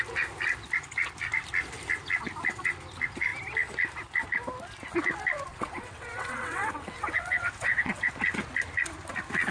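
Poultry calling in a steady run of short, same-pitched notes, about three or four a second, breaking off for a couple of seconds past the middle, where fainter wavering chirps come through.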